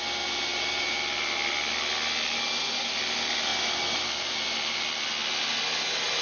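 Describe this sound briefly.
Skilsaw 15-amp 10-inch worm-drive table saw running steadily with a Diablo carbide blade, ripping a two-by-four lengthwise.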